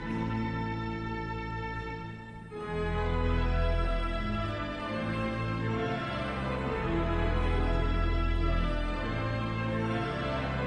Święta Lipka, Poland, concert in church
Church of Our Dear Lady of Święta Lipka, one of the most important examples of Baroque architecture in modern Poland. Also known for its grand organ.